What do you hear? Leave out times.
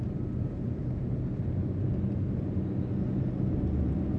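Car engine and road noise heard from inside the cabin while driving, a steady low rumble.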